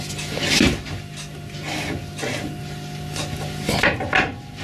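Metal parts of a Colchester lathe's cross slide and taper turning attachment scraping and rubbing as they are worked loose by hand, with a sharp knock about a second in and two more close together near the end.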